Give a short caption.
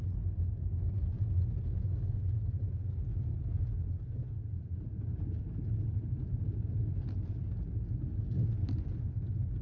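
A vehicle driving along an unpaved dirt road: a steady low rumble of tyres, engine and wind, with a few faint clicks scattered through it.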